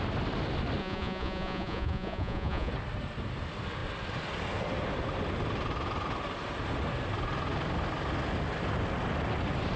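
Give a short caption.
Go-kart engine running at speed on track, with loud wind and road rush on the on-board camera's microphone and a faint engine pitch that comes and goes.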